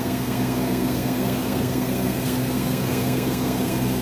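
Steady low machine hum with a faint hiss, unchanging throughout.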